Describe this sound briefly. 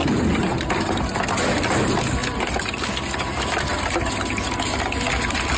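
Twin-shaft industrial shredder tearing up a steel oil drum: dense, irregular crunching and cracking of sheet metal between the cutters over the steady drone of the machine.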